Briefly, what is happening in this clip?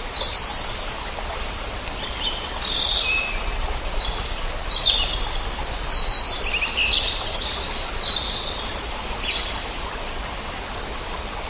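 Birds chirping.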